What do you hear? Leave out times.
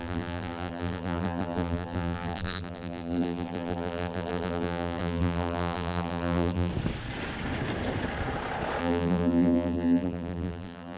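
Enduro motorcycle ridden along a rocky trail: the engine runs under changing throttle amid rough road noise and scattered knocks from the bike over stones.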